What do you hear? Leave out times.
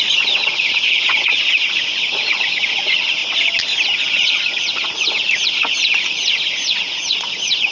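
Many chicks peeping together.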